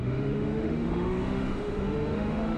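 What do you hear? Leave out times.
Sport-bike engine pulling hard as the motorcycle accelerates up through the gears, its pitch climbing in long sweeps and dipping at the changes, over steady wind rush.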